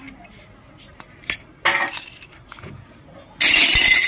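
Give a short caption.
Miniature steel and plastic toy kitchenware clinking and rattling as it is handled and set down on a concrete floor.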